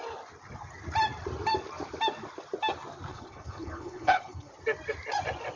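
Geese honking: a string of short calls, about nine in six seconds, at uneven intervals.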